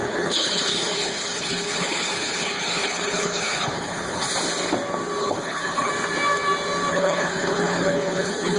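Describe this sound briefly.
Sawmill machinery running: a continuous loud din of motors, saws and chain conveyors, with a steady low hum and a few brief knocks.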